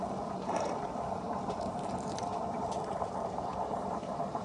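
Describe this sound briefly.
A steady background hum and hiss, with a few faint light clicks scattered through it.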